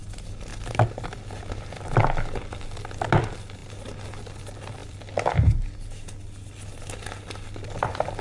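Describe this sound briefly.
Reformed gym chalk crushed and crumbled in the hands.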